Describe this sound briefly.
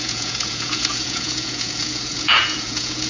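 Sliced garlic sizzling in hot oil in a frying pan.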